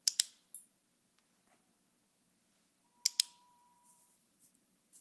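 Two sharp double clicks, one near the start and one about three seconds later, each a quick click-clack pair. A faint steady tone follows the second pair for about a second.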